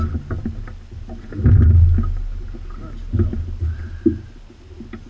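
Knocks and thumps of a spotted bass being handled and unhooked aboard a fishing boat, with one heavy thump about one and a half seconds in and smaller knocks later, over a low rumble.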